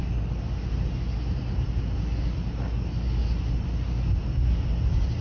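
Night-time outdoor ambience: a steady low rumble with faint, evenly repeating high insect chirps.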